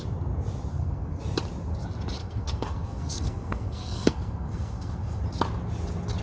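Tennis ball knocks, about five sharp ones roughly a second and a half apart, over a steady low rumble.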